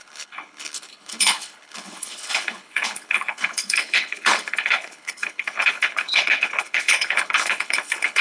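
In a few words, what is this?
utensil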